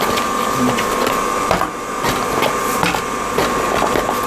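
Irregular light clicks and knocks, like small objects being handled, over a steady high hum.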